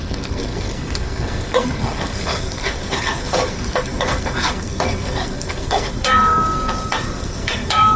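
Shallots and chopped black truffle sizzling in butter and a splash of water in a frying pan, stirred with a utensil that scrapes and knocks against the pan again and again. A couple of short high squeaks come in the second half.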